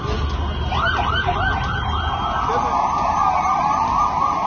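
Emergency-vehicle sirens. About half a second in, a fast yelp starts, sweeping up and down about four times a second, over another siren held in a long, slowly rising wail.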